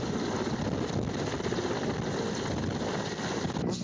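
Mi-8 military transport helicopter taking off: its turbine engines and rotors run loud and steady, with a fast rotor beat. The sound cuts off abruptly just before the end.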